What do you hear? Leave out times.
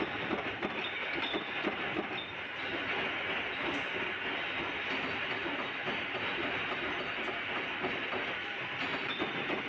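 Flywheel-driven mechanical power press running continuously, its ram stamping steel strip in a fast, steady clatter of metal knocks.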